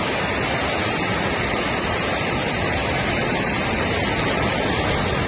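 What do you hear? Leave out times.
Ocean surf breaking and washing up a sandy beach.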